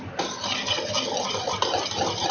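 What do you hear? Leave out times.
Wire whisk stirring dry flour, sugar and baking powder in a bowl.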